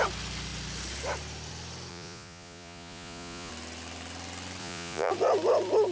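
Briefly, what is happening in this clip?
Dog barking on a road.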